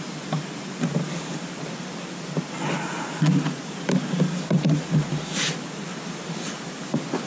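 Handling knocks and clicks on the plastic housing of a Champion 2500-watt inverter generator, its engine not running. A handful of sharp knocks, bunched together about three to four and a half seconds in, then a short scrape and two lighter knocks near the end.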